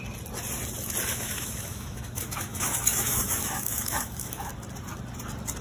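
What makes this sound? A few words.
dog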